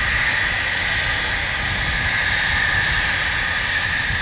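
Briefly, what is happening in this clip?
Avro RJ85's four Honeywell LF507 turbofans at taxi power: a steady high jet whine over a low rumble, growing louder as the aircraft taxis closer.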